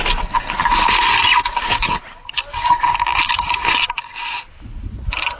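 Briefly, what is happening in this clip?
Skis scraping over packed snow, mixed with irregular sharp clicks and rattles from a handheld camera pole.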